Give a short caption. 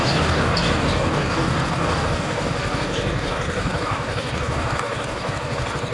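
Vehicle engine running steadily while moving, heard from on board with road and wind noise.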